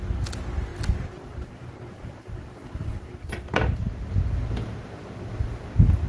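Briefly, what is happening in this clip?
Handling noise from a cassette radio being worked on: low knocks and rubbing of its plastic case and metal deck chassis under the hands.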